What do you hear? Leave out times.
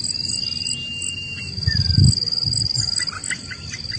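Insects trilling steadily in several high-pitched layers.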